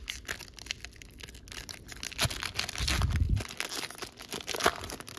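Foil booster pack wrapper of a Pokémon TCG Chilling Reign pack being torn open by hand, crinkling with many small sharp crackles.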